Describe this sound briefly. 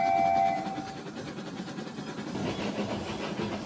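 Toy trains running on model track with a rapid, rhythmic wheel clatter.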